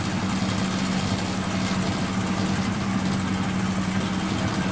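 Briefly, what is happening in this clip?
A boat's engine running at a steady, unchanging speed.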